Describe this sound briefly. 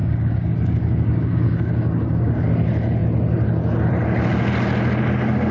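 Two diesel locomotives hauling an empty iron ore train, their engines running with a steady low drone as they come on and pass.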